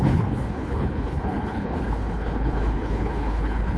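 Nagano Electric Railway 3500 series electric train running, heard from inside the car: a steady rumble of wheels on rail as it crosses a steel truss bridge, with a faint steady high whine and a few quick clicks at the start.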